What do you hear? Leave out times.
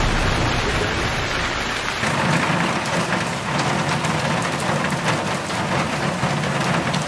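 Heavy monsoon rain pouring down steadily.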